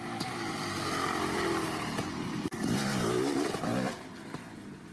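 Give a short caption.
1990 Kawasaki KX500's single-cylinder two-stroke engine with an FMF Gnarly expansion-chamber pipe, revving hard in repeated surges as the dirt bike is ridden over jumps.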